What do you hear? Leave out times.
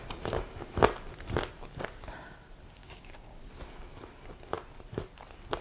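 Biting into and chewing a frozen vanilla ice cream bar loaded with crushed chocolate-and-peanut candy bar.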